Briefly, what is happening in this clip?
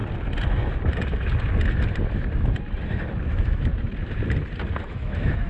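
Mountain bike riding fast over dry dirt and loose rock: wind rushing over the microphone, knobby tyres rolling on the dirt, and steady rattles and knocks from the bike over the bumps.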